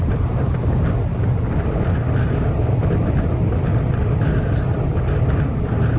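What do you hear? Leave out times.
Steady wind rush over the camera microphone and tyre noise from a road bike riding at about 45 km/h.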